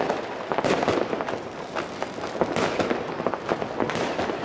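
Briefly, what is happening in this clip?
Fireworks and firecrackers going off without pause: many bangs and crackles overlapping in rapid succession.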